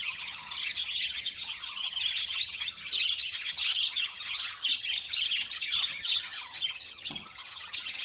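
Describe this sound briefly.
Budgerigars warbling and chattering: a steady, unbroken stream of fast, high chirps, squawks and clicks.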